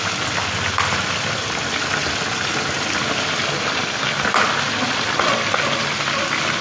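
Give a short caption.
Breaded chicken deep-frying in hot oil.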